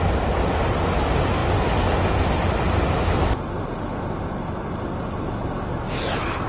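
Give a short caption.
Steady rushing wash of a shallow river running over rocks.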